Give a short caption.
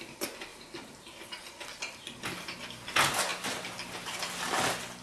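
Chewing and wet mouth sounds of a man eating a burger, with scattered small clicks.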